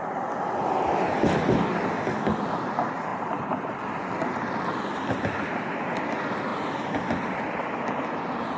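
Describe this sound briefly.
Street traffic: cars driving past.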